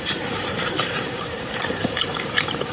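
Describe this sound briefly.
A person chewing and biting into grilled tire track eel, with frequent sharp, irregular crunches and mouth clicks.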